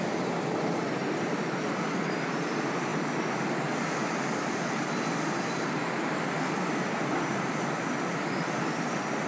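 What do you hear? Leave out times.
Coal-handling conveyors and machinery in a power plant's coal bunker bay running: a loud, steady industrial noise.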